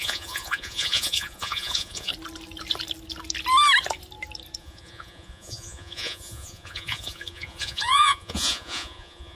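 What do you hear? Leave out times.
Water splashing, pouring and dripping as a newborn macaque is bathed by hand over a plastic basin.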